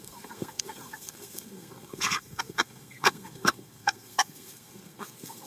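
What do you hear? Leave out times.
Meat chickens clucking quietly while they peck at and eat fresh pasture grass.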